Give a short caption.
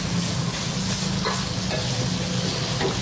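Chopped green-chili and salted-fish sambal sizzling in oil in a stainless-steel wok while a steel spatula stirs it, with scrapes of the spatula against the wok now and then. A low steady hum runs underneath.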